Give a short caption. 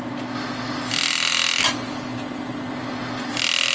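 Power-assisted engraving graver cutting shading into a steel rifle grip cap.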